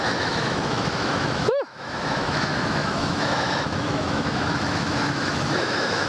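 Indoor go-kart engine running as the kart drives slowly through the pit area, with a rush of wind noise on the helmet-mounted microphone. The sound dips sharply for a moment about one and a half seconds in.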